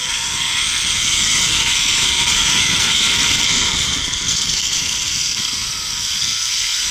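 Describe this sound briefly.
Racing kart engine heard onboard at speed, its pitch climbing as it accelerates out of corners and falling away under braking, several times over, with a steady hiss over it.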